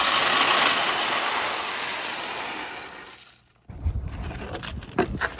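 Many marbles rattling and rolling down a marble run together in a dense, continuous clatter that fades away over about four seconds. After a brief gap, scattered clicks and knocks with a low rolling rumble as single balls run along the track.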